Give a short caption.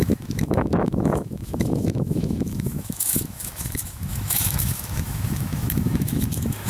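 Gusty wind buffeting the microphone, a rumbling rush that swells and eases.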